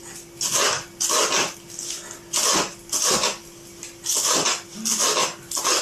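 Kitchen knife chopping lettuce on a wooden cutting board: a dozen or so quick, irregular chops, sometimes in pairs, over a faint steady hum.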